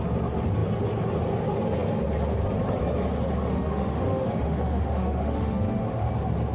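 Electric single-disc rotary floor machine running steadily, its brush scrubbing a rug wet with shampoo foam: a constant low motor hum under a broad scrubbing noise.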